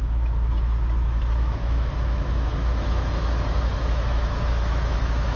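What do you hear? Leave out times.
Semi-truck diesel engine running at low speed, heard from inside the cab as a steady low drone.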